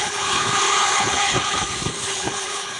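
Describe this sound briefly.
Eachine Falcon 180 quadcopter's motors and propellers whining in flight.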